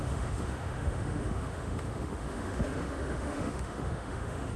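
Wind buffeting the microphone of a moving motorcycle, with the bike's engine and tyre noise running steadily underneath.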